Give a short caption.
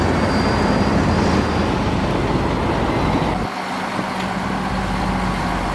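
Heavy diesel construction machinery running steadily, with a deep engine hum and a thin high whine at times.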